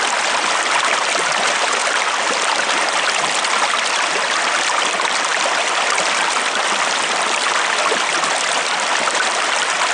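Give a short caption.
Creek water flowing steadily over rocks, a constant babbling rush flecked with small splashes.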